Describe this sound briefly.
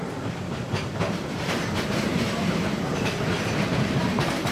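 Narrow-gauge electric tram running on rails: a steady rumble of wheels on track with the hum of the traction motor rising and falling.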